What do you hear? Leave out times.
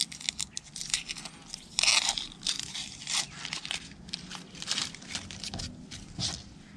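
Dry papery onion skin peeled off by hand, crackling and tearing in irregular bursts.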